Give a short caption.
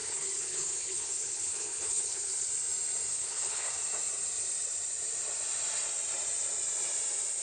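Aster gauge 1 live-steam DB class 01 model locomotive standing in steam, with a steady loud hiss of escaping steam.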